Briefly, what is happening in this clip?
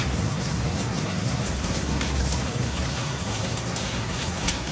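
Heavy rain pouring steadily, with scattered drips and patters.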